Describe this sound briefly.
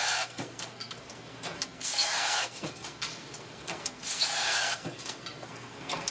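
Cold forging press with a pneumatic transfer running in continuous automatic cycle.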